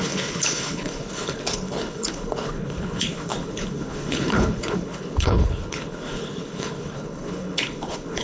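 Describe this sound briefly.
Close-up chewing and lip smacking of someone eating a catfish sandwich, with many short wet mouth clicks.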